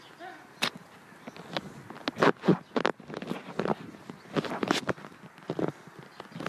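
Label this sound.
handling noise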